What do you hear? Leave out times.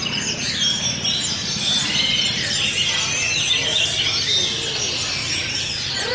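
Orange-headed thrushes singing, many caged birds at once, in a dense mix of overlapping whistles and chirps.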